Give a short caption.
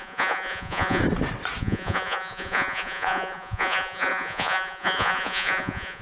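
Table tennis rally.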